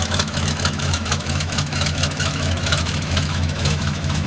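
A 1940s Ford pickup's engine running at low speed as the truck rolls slowly by, a steady low rumble.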